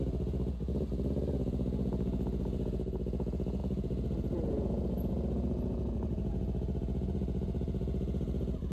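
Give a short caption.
Motorcycle engine running while riding.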